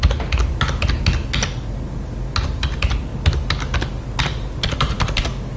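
Typing on a computer keyboard: quick, irregular key clicks that stop shortly before the end.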